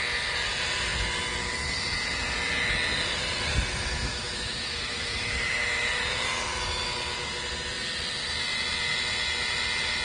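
DeWalt DWP849X rotary buffer running at a steady speed, its wool compounding pad working heavy-cut compound into oxidised fiberglass gelcoat, with a steady motor whine over the rush of the spinning pad. A brief thump about four seconds in.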